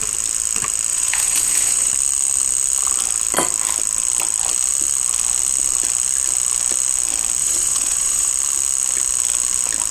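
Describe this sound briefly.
Handheld milk frother running steadily, whisking a glass of sweetened iced coffee.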